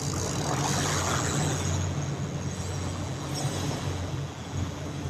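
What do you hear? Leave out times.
Fishing boat's motor running steadily with the boat underway, a low engine hum under a continuous rush of wind and water.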